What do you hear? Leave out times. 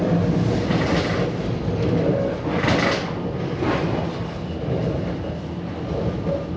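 Tram running along its tracks: a steady low rumble of wheels on rails, with a few short hissing swells.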